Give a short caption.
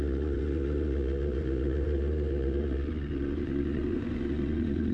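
Motorcycle engine running at low city speed, its pitch shifting a few times with throttle and gear changes.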